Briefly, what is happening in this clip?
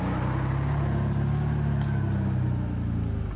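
Off-road 4x4's engine running under load and revving as it works through mud.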